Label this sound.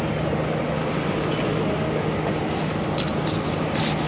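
metal hooks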